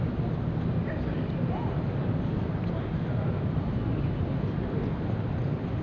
Soundscapes > Urban
Cardiff - 12 - Womanby St 02
cardiff, citycentre